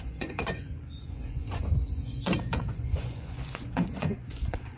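A few irregular knocks and clunks of someone climbing the Cessna 208 Caravan's metal crew-entry ladder and handling it.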